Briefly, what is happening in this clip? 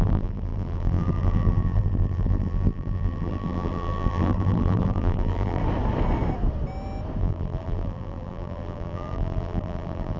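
Paragliding variometer beeping.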